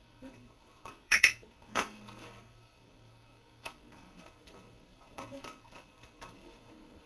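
Training clicker clicked: two sharp clicks in quick succession about one and a half seconds in, marking the dog's correct behaviour. A softer knock follows about half a second later, then a few faint ticks.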